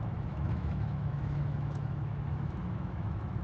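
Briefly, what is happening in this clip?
Road noise inside a car cruising on a highway.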